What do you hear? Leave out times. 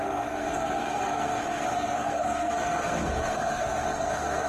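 A steady engine drone that grows gradually louder.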